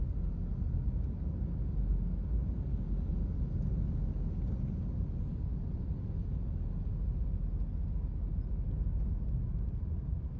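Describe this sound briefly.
Low, steady rumble of a car's engine and road noise heard inside the cabin, moving slowly in heavy traffic.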